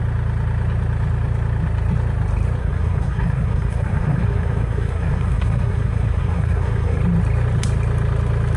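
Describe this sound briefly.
Kubota L2501 compact tractor's three-cylinder diesel engine running steadily while the front loader pushes brush and dirt.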